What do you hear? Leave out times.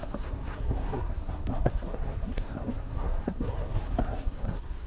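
Kayak moving across choppy water: small waves slapping and splashing against the plastic hull in irregular strokes, with a steady wind rumble on the microphone.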